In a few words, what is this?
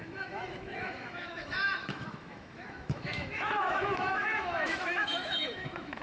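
football kick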